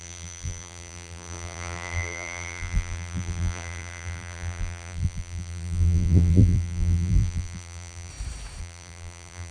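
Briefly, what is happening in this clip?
Rustling and crinkling of nylon packraft fabric and a dry bag as gear is packed into an Alpacka Caribou packraft.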